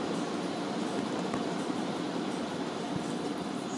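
Automatic car wash tunnel machinery heard from inside a car: a steady, even rushing noise with a low rumble, muffled by the car body, and a couple of faint knocks.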